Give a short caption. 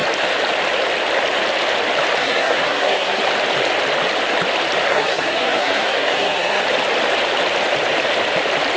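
Water of a small river rushing steadily.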